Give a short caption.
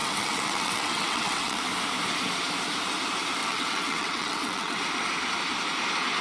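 Newag 6Dg diesel shunting locomotive running light along the line, heard from a distance as a steady, even drone.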